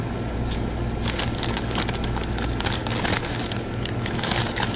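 Brown paper takeout bags being handled and opened, the paper crinkling and rustling in many quick crackles, over a steady low hum.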